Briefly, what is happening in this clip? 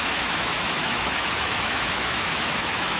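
Waterfall in heavy rainy-season flow: a loud, steady rush of falling water.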